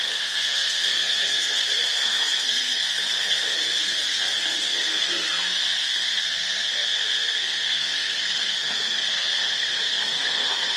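Steady, faint insect chorus: an unbroken high-pitched drone that keeps the same pitch and level throughout.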